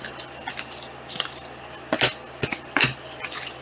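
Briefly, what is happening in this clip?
Trading cards being handled: scattered soft clicks and taps as cards are flipped and slid over one another.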